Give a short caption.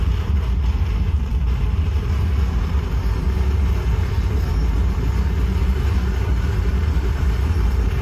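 Live harsh noise from a tabletop rig of effects pedals and a mixer: a loud, unbroken wall of distorted noise, heaviest in a deep low rumble, holding steady without pauses.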